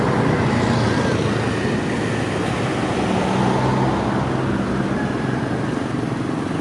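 Steady outdoor background noise with a faint low engine hum from motor vehicles, strongest in the middle.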